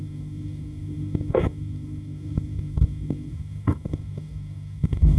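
Scattered soft thumps and knocks of a hand and pencil against a spiral notebook on a desk, one about one and a half seconds in and the loudest cluster near the end. A faint steady low hum lies underneath.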